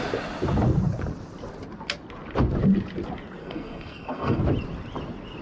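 Small boat on the water, with water slapping the hull in irregular low knocks about every second or two. A single sharp click comes about two seconds in.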